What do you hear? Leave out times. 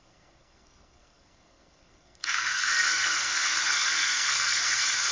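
Lego bricklayer prototype running.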